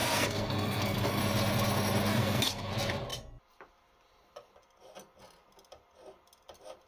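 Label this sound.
bandsaw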